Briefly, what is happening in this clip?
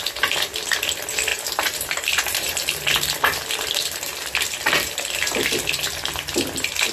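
Eggs frying in hot oil in a wok: a steady sizzle and crackle.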